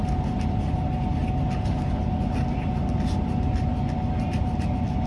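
Felt-tip pen writing on a paper workbook page: faint short scratching strokes, one after another. Under them runs a steady low hum with a faint steady tone.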